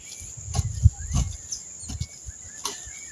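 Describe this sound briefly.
Hand hoe chopping and scraping weedy soil in irregular thuds and clicks.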